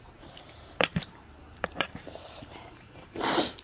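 Eating noises: spoons and forks clicking against steel bowls about five times in the first two seconds, then a short breathy hiss near the end.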